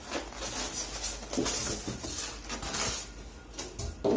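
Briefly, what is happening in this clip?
Rustling and scraping of cardboard, polystyrene foam packing and plastic film as a monitor is unpacked from its box.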